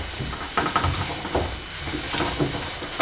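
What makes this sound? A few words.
potter's wheel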